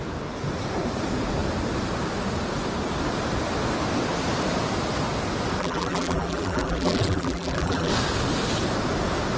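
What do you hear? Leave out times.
Ocean surf surging and breaking against rocks, with wind buffeting the microphone.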